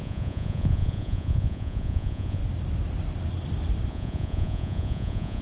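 Night insects chirping in a steady, high-pitched pulsed trill, several pulses a second, over a low rumble of handling noise on the phone microphone.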